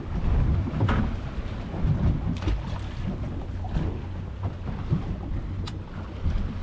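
Wind buffeting the microphone and water washing against the hull of a drifting fishing boat on a choppy sea. A single sharp noise stands out about a second in.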